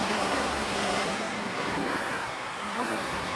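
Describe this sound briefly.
Diesel-hauled passenger train rolling along the tracks.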